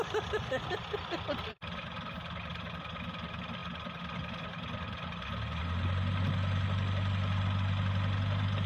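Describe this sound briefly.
Engines of a Massey Ferguson 240 tractor and a Toyota Corolla running hard under load as they pull against each other.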